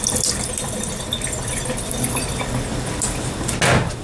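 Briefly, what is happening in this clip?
Water splashing in a kitchen sink as a carnival squash is rinsed and handled, with small clicks and knocks.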